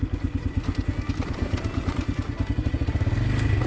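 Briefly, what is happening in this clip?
Motocross bike engine idling with an even pulsing beat.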